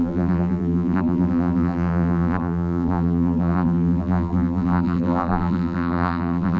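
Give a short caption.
A small engine running steadily, a low drone, with crackling noise over it.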